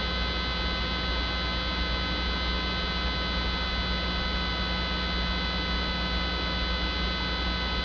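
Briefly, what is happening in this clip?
Steady electrical hum with several high whining tones on the sewer inspection camera's audio track.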